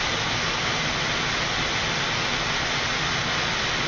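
Steady, even rush of airflow noise inside a Boeing 787 flight deck on final approach, with the landing gear and flaps down.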